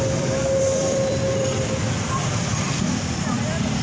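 Steady road-vehicle and traffic noise, a continuous low rumble with a thin steady whine that fades out about halfway through.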